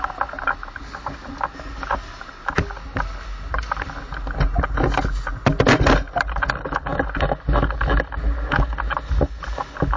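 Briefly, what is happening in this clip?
Rubbing and rumbling of a moving body-mounted camera as a player creeps along, with footsteps, gear rattle and scattered sharp knocks and clicks.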